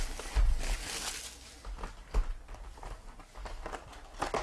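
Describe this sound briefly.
Plastic wrapper and cardboard of a 2015 Topps football jumbo box crinkling and tearing as the box is unwrapped and its lid flaps opened, in irregular rustles with clicks.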